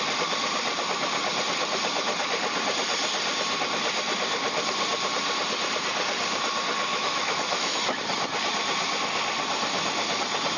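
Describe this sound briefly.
Bell 206L LongRanger helicopter running on the ground with its rotor turning: a steady turbine whine over the continuous rush and beat of the blades, unchanging throughout.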